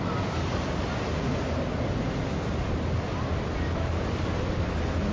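Steady rush of wind and water with a low, steady boat-engine rumble underneath.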